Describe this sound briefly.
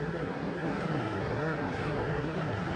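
Steady, low diesel engine hum from construction machinery.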